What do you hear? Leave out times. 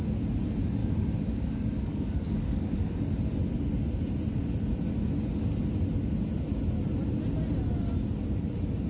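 Airliner cabin noise on final approach and landing: a steady low roar of the jet engines and rushing air heard from inside the cabin, with no clear change in level.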